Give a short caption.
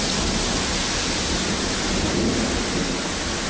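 Steady rain with thunder.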